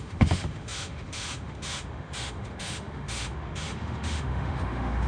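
Hand spray bottle squirting bug-preventative insecticide in quick repeated hissing squirts, about two a second, with a single thump about half a second in.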